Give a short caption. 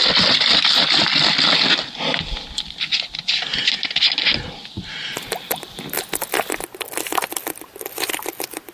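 Plastic packaging and a plastic drink bottle being handled.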